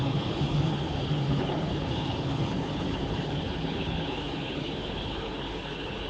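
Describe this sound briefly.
Barcelona Metro train heard from inside the carriage.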